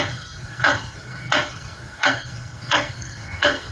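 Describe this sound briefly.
Pendulum movement of a Sessions banjo wall clock ticking.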